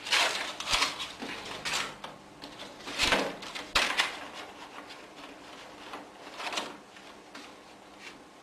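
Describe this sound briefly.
Thin PVC ceiling tiles being flexed and pushed up into a suspended ceiling grid.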